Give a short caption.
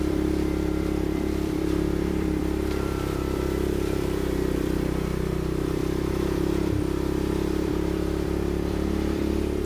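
Engine-driven machinery running at a steady speed, working a chain conveyor with metal flights that drags soil or compost.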